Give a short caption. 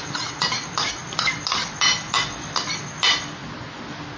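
A metal spoon clinking and scraping against a bowl as plain yogurt is spooned out into a blender jug.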